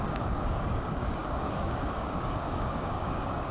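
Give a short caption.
Wind buffeting the camera microphone over surf breaking on the beach: a loud, steady rush heaviest in the low end.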